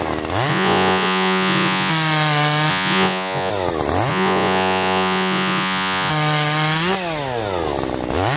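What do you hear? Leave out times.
Solo 6651 two-stroke chainsaw bucking logs into firewood on a sawbuck. It revs up into each cut, sags a little in pitch as the chain bites, and drops back to idle between cuts, about eight cuts in all.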